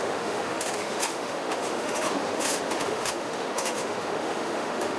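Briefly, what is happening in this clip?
Thin metal panels of a OneTigris Rocuboid folding stove clicking and clinking as they are slotted together, opened out and folded flat. The clicks come at irregular moments over a steady hiss of rain.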